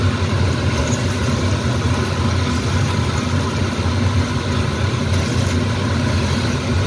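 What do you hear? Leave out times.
Fish pieces frying in oil in a wok, sizzling while a spatula turns them, over a steady low rumble.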